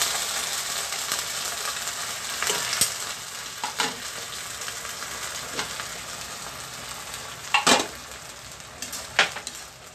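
Sliced onion, garlic and canned sardines sizzling in oil in a metal wok, the sizzle slowly dying down. A few sharp metal knocks against the wok come through it, the loudest a double knock near the end.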